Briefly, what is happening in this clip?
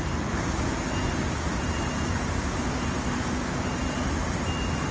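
Steady roar of city traffic, even and unchanging.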